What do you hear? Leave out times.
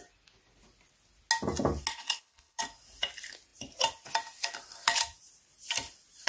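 A metal spoon clinking and scraping against bowls.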